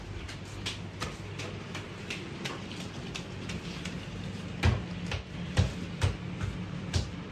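Irregular sharp clicks and knocks, a few each second, with the loudest about four and a half and five and a half seconds in, over a steady low hum.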